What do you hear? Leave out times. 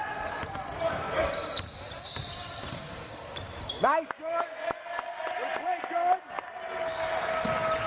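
Basketball bouncing and knocking on a gymnasium's hardwood floor during a game, amid continuous shouting and chatter from players and spectators.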